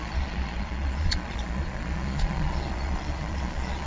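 Steady low rumble of a car heard from inside its cabin, with a faint click about a second in.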